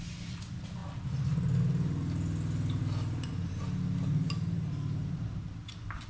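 An engine hums steadily, growing louder about a second in and easing off near the end, with light clinks of dishes and chopsticks.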